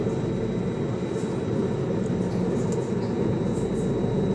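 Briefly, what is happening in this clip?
Metro train running through an underground tunnel: a steady rumble of wheels on rail with a thin, steady high whine and scattered light ticks.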